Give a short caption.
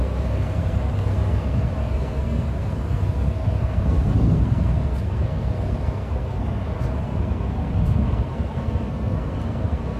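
Steady low rumble of engines and traffic.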